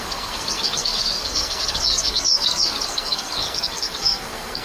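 Small birds chirping in quick, overlapping high calls, with faint outdoor background noise.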